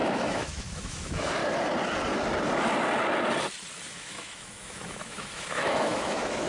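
Dog sled running over packed snow: the runners make a steady scraping hiss. It eases briefly about half a second in and goes quieter for a couple of seconds past the midpoint before coming back up.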